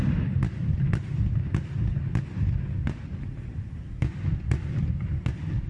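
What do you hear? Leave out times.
Daytime aerial fireworks bursting in a continuous barrage.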